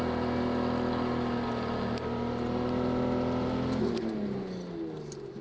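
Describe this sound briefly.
Four-wheel drive's engine working through fresh snow: the revs rise and fall several times.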